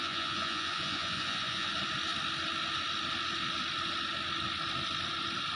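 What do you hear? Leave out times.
Fiat 640 tractor's diesel engine running steadily, driving a threshing machine, mixed with the thresher's steady drum noise as crop is fed in.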